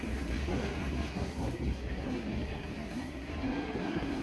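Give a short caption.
Empty ethanol tank cars of a freight train rolling past close by: a steady loud rumble of wheels on rail, with brief high wheel squeals a couple of times.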